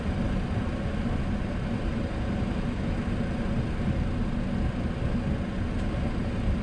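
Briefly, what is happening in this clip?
Steady flight-deck noise of a Boeing 737-800 taxiing on a wet runway with its CFM56-7B engines at idle: a constant low rumble and hum with an even hiss above it.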